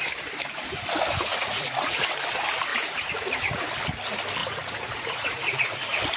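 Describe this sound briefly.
Shallow stream running over stones, with splashing as someone wades through the water.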